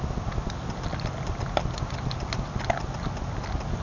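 Golden retriever eating dry kibble from a stainless steel bowl: irregular crisp clicks and crunches as it chews and pushes the pieces around the metal bowl.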